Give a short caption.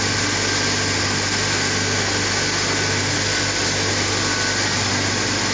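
Duran Omega Intro 110 folder-gluer running at production speed, about 13,000 cartons an hour, with carton blanks travelling along its transport belts. The noise is a steady, unbroken mechanical hum with a few constant high tones over it.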